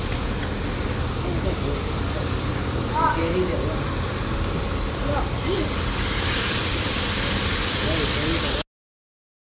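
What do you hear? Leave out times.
Steady low rumble of traffic and idling vehicles around a taxi stand.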